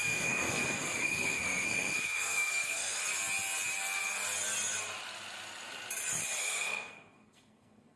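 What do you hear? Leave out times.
Electric angle grinder running with a steady high whine, its disc grinding steel.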